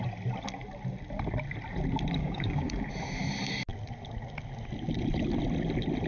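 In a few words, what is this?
water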